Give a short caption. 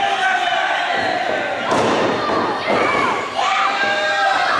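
Wrestlers' bodies hitting the ring canvas and ropes in repeated thuds and slams, under a crowd shouting and yelling throughout, with some long held yells.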